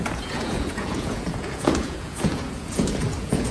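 Footsteps of several people walking in procession, shoes knocking irregularly, about one step every half second, on steps and a hard floor.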